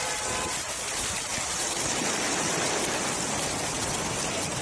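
Heavy rain pouring steadily onto deep floodwater, a dense even hiss.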